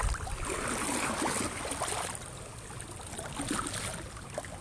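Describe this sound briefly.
Small sea waves lapping and washing over a rocky shoreline: a steady hiss of water with several louder swishes as waves break.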